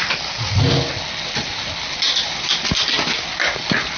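Scattered clicks and knocks of a spoon against the pan and spice container as turmeric is added to chicken mince frying in the pan, with a low thump about half a second in and a faint frying sizzle underneath.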